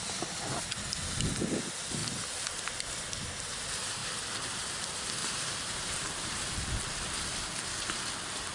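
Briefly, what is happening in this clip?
Nickel(III) oxide thermite burning in a clay flower pot with a steady hiss and crackle and a few low thumps.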